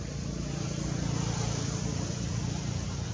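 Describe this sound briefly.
Motor vehicle traffic: a steady low engine rumble that swells and fades as vehicles pass.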